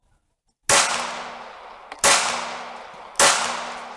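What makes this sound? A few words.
handgun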